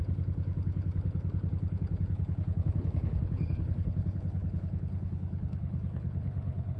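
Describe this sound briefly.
Bosch EcoSilence Drive front-loading washing machine spinning with its balance sensor switched off: a steady drum-and-motor hum with a rapid rhythmic thudding.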